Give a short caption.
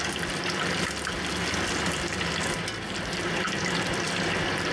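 Battered prawns deep-frying in hot peanut oil: a steady sizzling and bubbling of the oil.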